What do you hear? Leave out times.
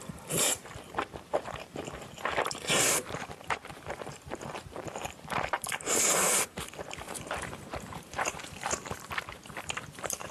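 Close-miked eating sounds: a person slurping and chewing chewy jjolmyeon noodles with raw vegetables, a steady run of wet chewing clicks.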